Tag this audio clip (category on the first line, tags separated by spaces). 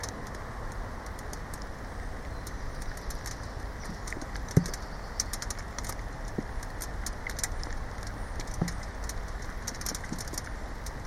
Soundscapes > Nature
phenological-recording soundscape